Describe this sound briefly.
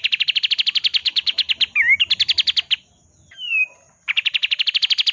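Olive-winged bulbul (kapas tembak) singing its fast, rolling 'ngebren' trill.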